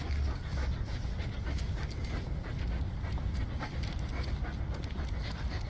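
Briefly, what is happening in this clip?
A dog panting quickly and steadily while it pulls ahead on its leash, with a low rumble underneath.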